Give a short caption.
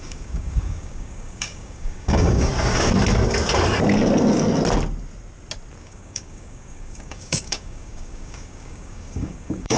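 Handling and movement noises as a person carries a camera through a house.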